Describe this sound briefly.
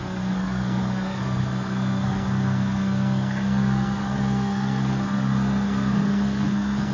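Petrol engine of an eight-wheeled amphibious ATV running at a steady, raised speed as the vehicle drives slowly.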